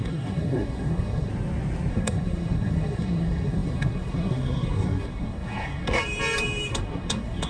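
Steady low rumble of street traffic, with a vehicle horn honking for about a second, roughly five and a half seconds in. A few light clicks along the way.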